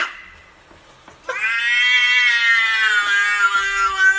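Domestic cat meowing: the tail of a rising call cuts off just at the start, then after about a second's pause comes one long, drawn-out meow that slowly falls in pitch.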